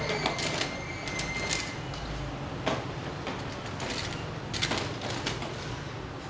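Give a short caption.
Plastic toy cars knocking and scraping on a tile floor: a string of irregular clatters.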